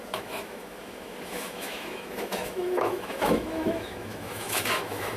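Chef's knife cutting a small hot pepper on a plastic cutting board: scattered soft taps and clicks of the blade on the board, with one duller knock about three seconds in.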